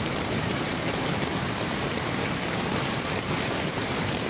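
Creek in full flood rushing past a bridge: a steady, loud wash of turbulent floodwater with a deep low rumble underneath.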